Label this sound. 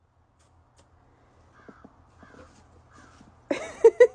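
animal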